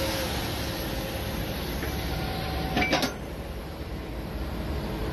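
John Deere 850K crawler dozer's six-cylinder diesel engine idling steadily, with a short knock about two and a half seconds in.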